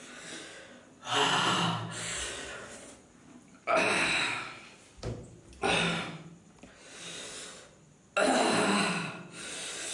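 A man gasping and breathing hard through his mouth, four loud sharp breaths a few seconds apart, each fading away, with fainter breaths between: his reaction to the burn of an extremely hot chili chip.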